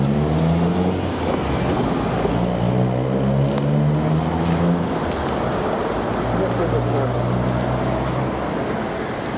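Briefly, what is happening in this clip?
Street traffic with a motor vehicle accelerating away through its gears.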